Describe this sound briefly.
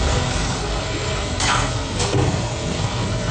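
Metal ladle scraping and clinking in a wok of meat on a gas stove.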